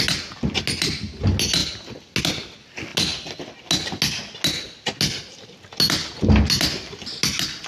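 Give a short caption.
Small hand hammers striking steel chisels and rock as miners break up boulders.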